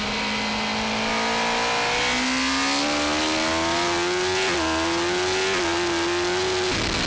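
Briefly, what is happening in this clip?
A Suzuki GSX-R1000 K3's inline-four engine racing at high revs, recorded on board over heavy wind rush.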